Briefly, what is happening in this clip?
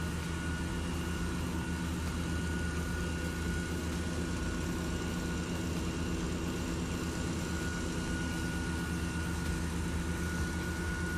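The 2005 Scania P340 tanker's diesel engine running steadily to drive the Uraca high-pressure jetting pump, with a steady high whine over its drone and the hiss of the water jet from the jetting hose.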